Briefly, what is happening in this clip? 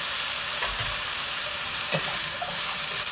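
Mung bean sprouts cooking in a pan without oil: a quieter steady steaming hiss under the lid with a few light clicks.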